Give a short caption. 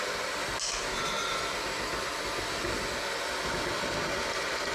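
Electric hand mixer running steadily, its beaters working a thick mixture in a stainless steel bowl, with about five sharp metallic knocks as the beaters hit the side of the bowl.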